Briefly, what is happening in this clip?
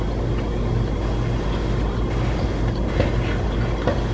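Husky and Pit-bull mix puppy eating dry kibble from a plastic slow-feeder bowl: scattered faint crunches and clicks of kibble against the plastic, over a steady low hum.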